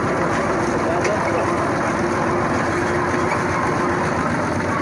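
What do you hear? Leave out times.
Tractor engine running steadily, heard from the driver's seat while it pulls a hay rake across a field.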